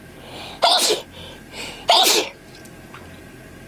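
A woman sneezing twice, about a second and a half apart, each sneeze preceded by a short breath in.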